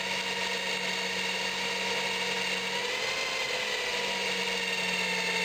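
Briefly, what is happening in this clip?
Corded electric hand drill boring a hole through a metal sickle blade.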